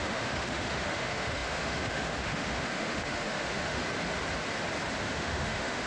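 Fast mountain river rushing over stones in shallow rapids: a steady, unbroken rush of water.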